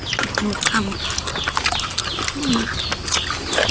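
Several people eating cooked snails: many short sucking slurps and clicks of snail shells being handled, with a few soft murmurs of voice.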